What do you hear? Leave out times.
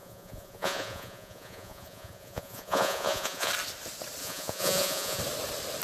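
Ice-laden treetop snapping off under the weight of freezing rain. A sharp crack comes first.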